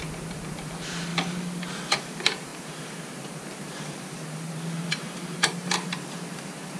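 Scattered sharp metal clicks of an Allen key working in a motorcycle gear lever's pivot bolt as the bolt is tightened, about half a dozen in all. A faint low hum comes and goes behind them.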